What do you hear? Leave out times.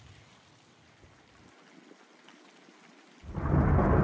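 Thunder.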